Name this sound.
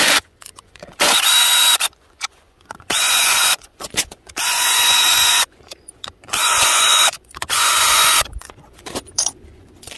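cordless drill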